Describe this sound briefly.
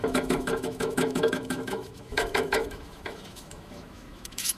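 Metal-on-metal clicks and knocks in two bunches of handling noise while steel parts and tools are worked on the bandsaw's blade-guide bearing assembly.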